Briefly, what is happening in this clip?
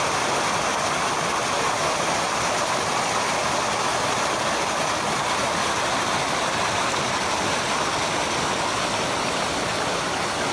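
Shallow river water running and babbling steadily.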